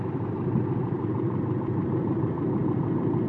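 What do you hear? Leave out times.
Toyota 22R-E fuel-injected four-cylinder engine idling steadily. The diagnostic TE1–E1 jumper has been unhooked, so it runs at its normal idle with the timing back near 12 degrees.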